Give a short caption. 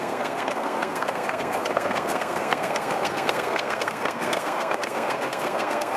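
Miniature ride-on steam train.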